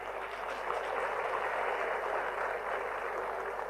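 Audience applauding: a steady round of clapping that fades near the end.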